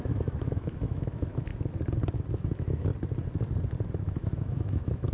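Rolling suitcase wheels rattling over paving stones: a steady, rapid, uneven low rattle.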